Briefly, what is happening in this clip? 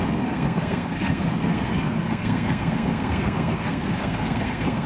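An Indian Railways electric locomotive sounds a long horn as it approaches and passes.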